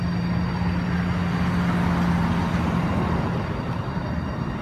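A motor vehicle driving past: a steady engine hum with a rush of noise that swells to its loudest about two seconds in, then fades away.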